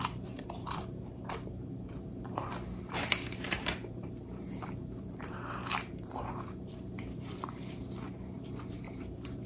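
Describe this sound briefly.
Close-miked chewing and biting of pizza crust: soft mouth sounds broken by scattered short crunchy clicks.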